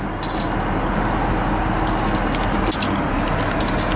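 Recirculated mash liquid pouring from a hose onto aluminium foil laid over the grain bed in a brewing kettle, a steady splashing trickle. A magnetic-drive brewing pump hums low underneath.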